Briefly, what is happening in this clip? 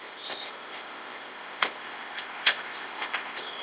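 A few sharp, irregularly spaced metal clicks as a bolt and hand tools are worked in a truck's engine bay.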